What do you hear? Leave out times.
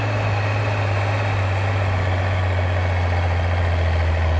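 IMT 5136 Turbo tractor's diesel engine running steadily under load while pulling a disc harrow. It grows steadily louder as the tractor comes closer.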